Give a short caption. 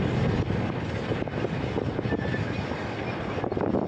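Amtrak passenger train running along the tracks: a steady, noisy rumble of wheels on rail.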